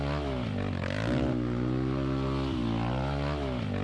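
Off-road dirt bike engine revving under throttle, its pitch dipping and climbing back about three times.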